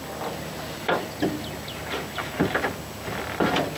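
Light clicks and knocks of hands working the hood latch and sheet-metal hood of a Chevrolet S10 pickup. There are about half a dozen separate strikes, the loudest near the end.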